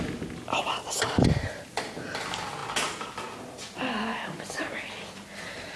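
A door pushed open, with one heavy thud about a second in and clicks and rustling from the phone being handled around it. A voice murmurs quietly near the middle.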